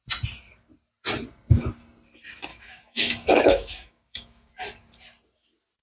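Close-miked mukbang eating sounds: chewing and wet lip smacks over a mouthful of rice, in a string of short separate bursts with quiet gaps between, the loudest about three and a half seconds in.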